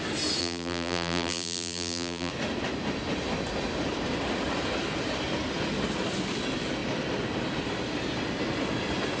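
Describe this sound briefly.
Mixed freight train of tank cars, gondolas and double-stack container cars rolling past at close range: a steady rumble of steel wheels on rail with clatter from the cars.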